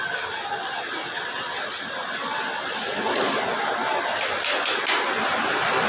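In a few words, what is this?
hand tool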